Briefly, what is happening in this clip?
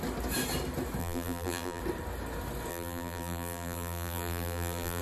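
Class 232 'Ludmilla' diesel locomotive rolling slowly past with its large diesel engine running in a deep, steady rumble.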